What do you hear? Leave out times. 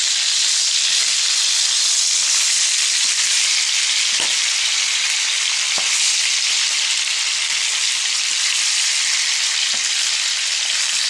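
Salmon steaks sizzling in butter and olive oil in a frying pan: a steady frying hiss.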